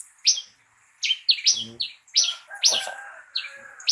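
A small bird chirping over and over: short, sharp, high chirps, about two or three a second.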